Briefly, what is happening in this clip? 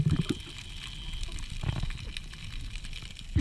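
Underwater sound picked up by a diver's camera: a muffled wash of water with scattered clicks and knocks.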